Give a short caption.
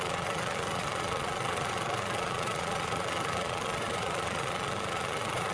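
A steady, unchanging machine-like drone with a constant hum, with no separate bangs or changes in pitch.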